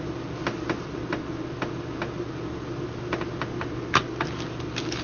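Light, irregular metallic clicks and ticks of small brass screws being picked up and fitted into a leather axe sheath, about a dozen, the loudest a little past the middle, over a steady low hum.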